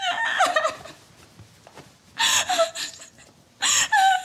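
A woman wailing and sobbing in grief: three bouts of high, falling, breaking cries with short silences between.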